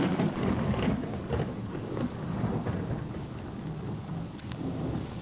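Loud, rough rumbling and rushing noise that cuts off suddenly near the end.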